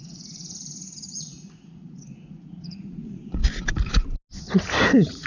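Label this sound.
fish splash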